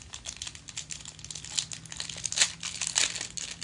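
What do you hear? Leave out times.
Small clear plastic jewellery bag crinkling and rustling in the fingers as it is worked open.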